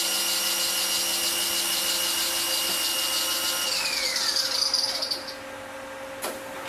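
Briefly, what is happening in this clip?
Fadal CNC mill's spindle running at a steady high whine while its cutter mills plastic handle blanks.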